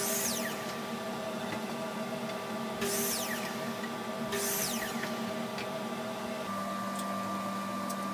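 Woodworking machinery running steadily in a shop, with four brief high hissing sweeps that each fall in pitch during the first half. About six seconds in, the hum shifts to a different steady tone.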